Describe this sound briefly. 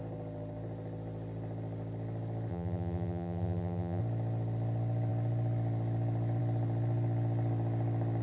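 Toyota GR86's 2.4-litre flat-four, breathing through a Corsa cat-back exhaust, idling high and steady just after a cold start.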